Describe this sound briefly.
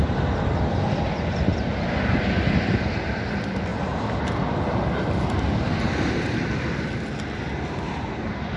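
Steady noise of motor traffic on a highway.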